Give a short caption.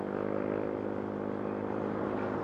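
Motorcycle engine running while riding.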